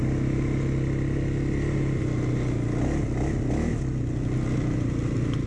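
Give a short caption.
A CFMoto CForce 600 Touring ATV's single-cylinder engine running steadily under the rider as the quad is driven along a gravel trail, heard from a camera mounted on the machine.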